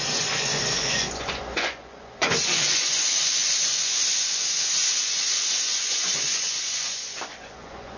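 A jeweler's steam cleaner jet hissing loudly in two long blasts with a short break about one and a half seconds in, the second lasting about five seconds. This is the kind of steam blast used to clean jewelry during rhodium plating.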